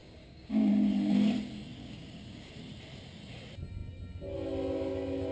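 Union Pacific 844's steam whistle gives one short blast of about a second, a low chord with steam hiss. A little past halfway, after a cut, a diesel locomotive's multi-note air horn, CSX 7317 leading a freight, sounds a steady chord.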